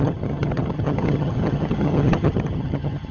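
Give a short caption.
Caterham race car's engine running at low, steady revs under heavy wind buffeting on the onboard microphone as the open car slows down.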